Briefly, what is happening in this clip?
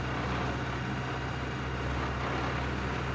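Four-wheel-drive vibratory roller running, its engine holding a steady hum while a deeper rumble cuts out and returns several times.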